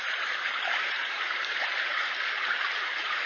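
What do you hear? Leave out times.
Kajika frogs (Japanese stream frog, Buergeria buergeri) calling: runs of short, high, whistle-like pulsed notes over the steady rush of a stream.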